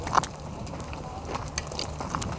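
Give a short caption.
Footsteps crunching on loose gravel and stones, irregular clicks and scrapes as several people walk, over a steady low hum.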